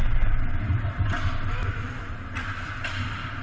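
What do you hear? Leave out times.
Ice hockey play close to the goal.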